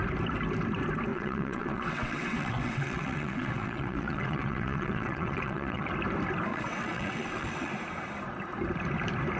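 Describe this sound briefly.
A scuba diver breathing through a regulator, heard underwater.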